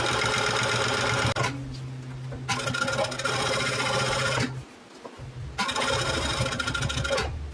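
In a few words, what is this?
sewing machine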